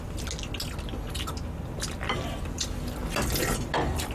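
Close-miked eating sounds: quiet chewing with scattered small clicks and taps, and two sharper clicks near the end.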